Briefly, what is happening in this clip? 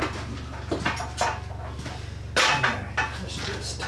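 A heavy wooden butcher block table and a metal hand truck being handled: a string of irregular knocks and clunks.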